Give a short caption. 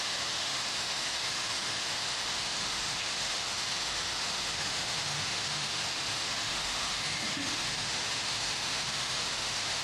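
Chicken pieces with carrots, green peppers and spring onions sizzling steadily in sauce in a pan, with a few light clicks of the spatula against the pan.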